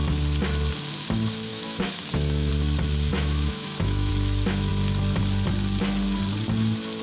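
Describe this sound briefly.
Mole crickets frying in hot oil in a pan: a steady sizzle, with the clicks and scrapes of a spatula stirring them.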